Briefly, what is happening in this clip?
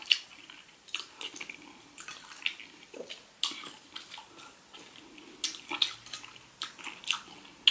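Close-up eating sounds of catfish head pepper soup being eaten by hand: irregular wet chewing, lip smacks and mouth clicks.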